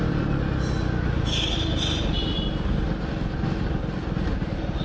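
Motorcycle engine running steadily under way, with road and wind noise, heard from the rider's seat. A few brief high-pitched chirps sound about one and a half to two and a half seconds in.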